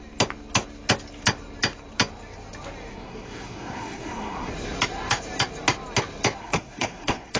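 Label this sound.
hammer and chisel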